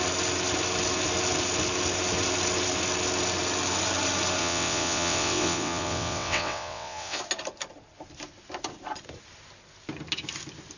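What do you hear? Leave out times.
Mini metal lathe running with a brass part in its chuck: a steady motor whine with a high-pitched tone.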